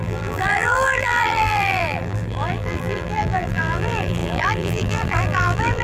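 Performers' raised voices shouting and calling out in a street play, with one long drawn-out cry about a second in, over crowd babble and a steady low street rumble.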